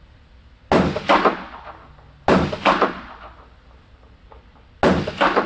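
Gunshots recorded close up on an EV 635 N/D-B dynamic microphone at +41 dB gain with the limiter on. Three times, two sharp cracks come about half a second apart, each pair trailing off over about a second.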